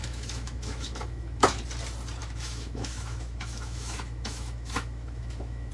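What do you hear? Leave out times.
Paper letter stickers being handled and laid out on a cutting mat.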